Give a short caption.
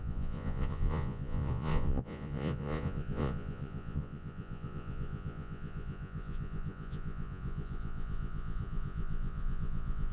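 Small engine of a motorized outrigger boat (bangka) running steadily under way, with brief sharp knocks now and then.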